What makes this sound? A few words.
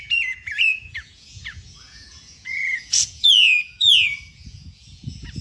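bulbul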